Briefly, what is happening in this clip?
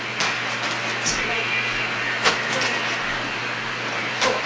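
Feet of a child jumping on and off a low padded exercise step.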